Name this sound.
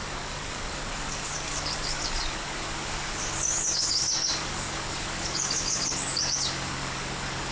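bird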